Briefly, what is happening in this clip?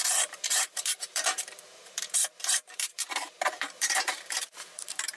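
A hammer tapping on sheet metal clamped over a bench edge.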